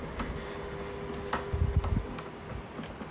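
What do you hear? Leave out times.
Sparse light clicks and taps of metal control knobs being pushed onto the shafts of an audio unit's front panel and knocking against its metal chassis.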